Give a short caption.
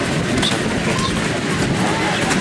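Miniature Flying Scotsman 4472 steam locomotive and its passenger cars running along the track, a steady rumble of wheels on rails.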